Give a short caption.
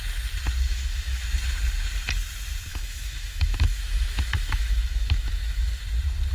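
Wind rumbling on a moving action camera's microphone while skiing downhill, with skis scraping over groomed snow and a few short clicks.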